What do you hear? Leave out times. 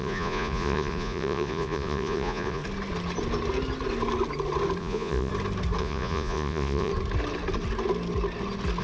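12-foot John Deere grain drill running over tilled ground, heard close up from the drill itself: a steady metallic rattle and clinking of its disc openers, springs and seeding parts, full of rapid small clicks.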